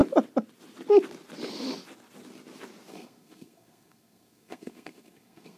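A pet prairie dog giving a quick run of four short calls, each falling in pitch, and one more a moment later, followed by a brief rustle and a few faint scratches.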